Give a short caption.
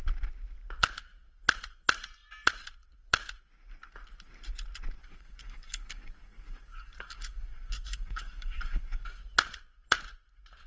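Pump-action shotgun fired many times in quick pairs and short runs. There are gaps between the strings while shells are hand-loaded into the magazine tube.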